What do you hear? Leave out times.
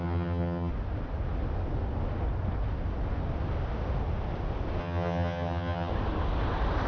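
Steady rumble of a car driving, with wind buffeting the microphone.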